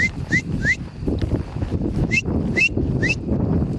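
A person whistling to drive cattle: short, breathy, rising whistles, three in quick succession and then three more about two seconds later. Under them runs a steady rustle of wind and grass.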